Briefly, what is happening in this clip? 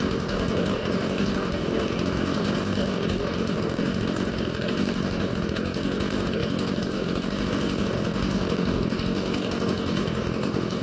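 Stihl two-stroke chainsaw engine running steadily at an even speed, without cutting.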